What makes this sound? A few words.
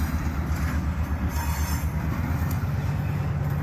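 freight train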